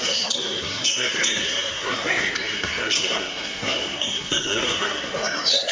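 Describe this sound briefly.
Basketball bouncing on a hardwood gym floor, with players calling out indistinctly, echoing in a large hall.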